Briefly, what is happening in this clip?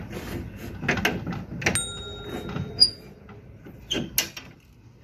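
Scattered sharp clicks and knocks over a low steady background noise.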